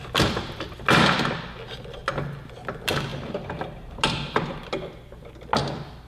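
Clunks and knocks of metal parts as a motorcycle's rear wheel is supported and worked free of the swingarm, its axle just pushed through. There are about six sharp knocks, the loudest a little over half a second in.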